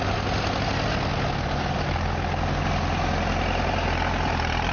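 Modern diesel farm tractors, a John Deere and a New Holland among them, driving slowly past one after another close by. Their engines run at low revs with a steady note.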